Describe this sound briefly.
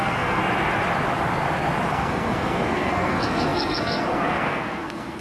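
Boeing 747-8I's four GEnx-2B turbofans running at taxi power.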